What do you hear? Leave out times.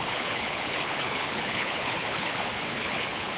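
Heavy rain falling steadily on a rooftop of concrete walls, pipes and metal beams.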